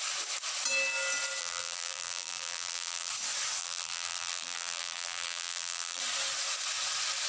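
Cauliflower, potato and capsicum sizzling in oil in a steel kadhai, stirred with a spatula: a steady frying hiss with a few light scrapes and a brief high squeak about half a second in.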